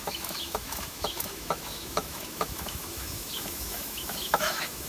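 A chef's knife chopping red onion on a wooden cutting board: light, irregular taps, about two a second.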